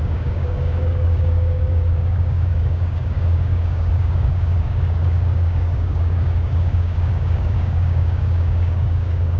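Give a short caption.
A tour boat under way, its motor running as a steady low rumble.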